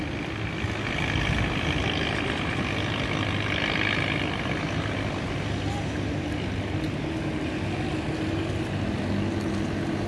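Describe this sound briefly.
A motor engine running steadily with a low drone.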